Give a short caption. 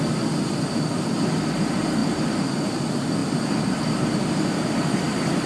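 Steady engine and tyre noise inside a vehicle cab while driving along a highway.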